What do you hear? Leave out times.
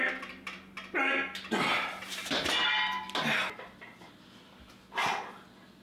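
A man grunting and groaning with effort through a set of heavy behind-the-neck lat pulldowns. There are about a dozen strained vocal bursts, several sliding sharply down in pitch, with breaths between them.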